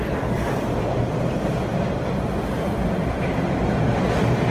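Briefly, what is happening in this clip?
MBTA Orange Line subway train running past along the station platform and pulling away.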